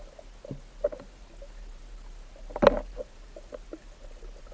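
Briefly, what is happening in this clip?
Underwater river noise picked up through a camera's waterproof housing as a spearfisher swims upstream against the current.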